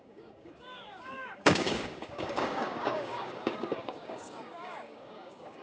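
A single shot from a towed howitzer firing a salute round about one and a half seconds in: one sharp, very loud boom that rolls away as an echo over the next couple of seconds. Spectators' voices are heard before and after it.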